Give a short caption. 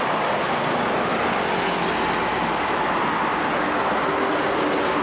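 Busy road traffic: trucks, cars and motorcycles passing close by, engines running and tyres on the road.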